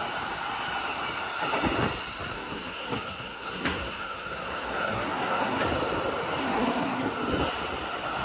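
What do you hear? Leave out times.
Electric-hauled container freight train passing through a station at speed.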